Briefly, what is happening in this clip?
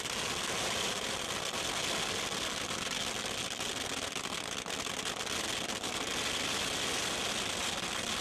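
Strings of firecrackers going off.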